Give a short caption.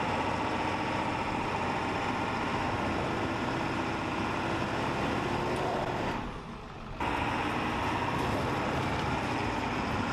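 Pickup truck with a slide-in camper driving up a steep, rutted dirt hill, its engine working steadily under load.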